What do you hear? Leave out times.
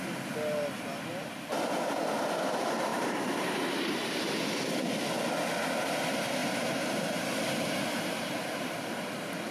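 Ocean surf.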